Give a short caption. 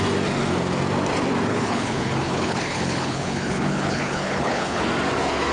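Road traffic passing close by.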